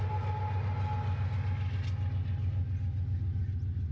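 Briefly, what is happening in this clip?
Diesel locomotive of a freight train of ore hopper wagons passing at speed.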